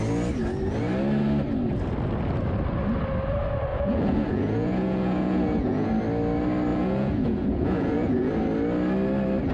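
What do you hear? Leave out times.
Supercharged blower drift car's engine heard from inside the cockpit during a drift run, its revs climbing and falling over and over.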